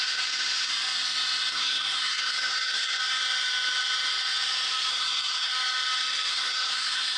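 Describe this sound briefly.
12V electric motor driving a gear reducer, running steadily with an even-pitched whine over a low hum.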